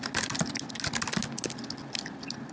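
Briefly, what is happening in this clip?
Typing on a computer keyboard: quick runs of key clicks in bursts, broken by several short pauses.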